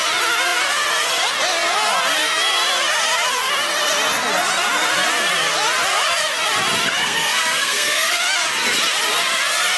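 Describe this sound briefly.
A pack of nitro RC sprint cars racing, their small two-stroke glow engines buzzing at high pitch. The engines overlap, each rising and falling in pitch as it accelerates and eases off around the track.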